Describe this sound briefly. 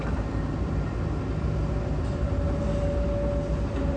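Hitachi ZAXIS 210K hydraulic excavator running and working, a steady low machine drone with a thin whine that comes and goes.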